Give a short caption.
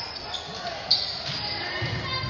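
Volleyball rally in a gymnasium: the ball smacking off players' hands and arms, with players and spectators shouting.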